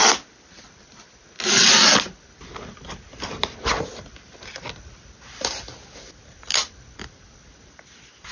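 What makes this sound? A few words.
packaging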